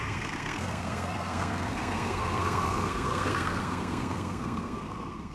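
Swaraj 742 FE tractor's three-cylinder diesel engine running under load as it pulls a loaded trolley past close by. It grows a little louder just past the middle and eases off near the end.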